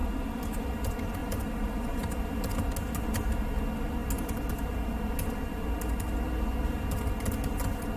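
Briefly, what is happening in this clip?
Typing on a computer keyboard: slow, irregular key clicks over a steady background hum.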